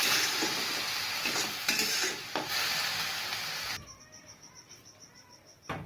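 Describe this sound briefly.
Small shrimp sizzling as they fry in hot oil in an aluminium kadai, stirred with a metal spoon that scrapes and taps against the pan.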